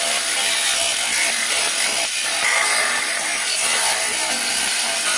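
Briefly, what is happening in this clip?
Handheld angle grinder with a thin disc cutting into a steel chrome bumper, a steady high grinding hiss that holds without a break.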